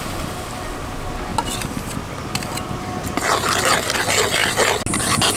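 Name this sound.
bubbling pulp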